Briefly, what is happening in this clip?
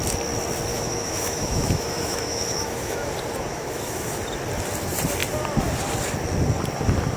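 Wind on a phone microphone and a few soft footsteps on pavement.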